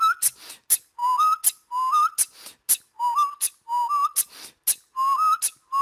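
Beatboxer whistling a short note that slides upward, repeated about once a second, each followed by sharp snare-like mouth clicks in a steady beat.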